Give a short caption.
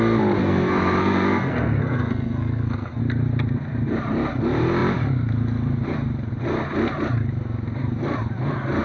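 Honda Foreman 520 ATV's single-cylinder engine running under way, its pitch rising and falling with the throttle.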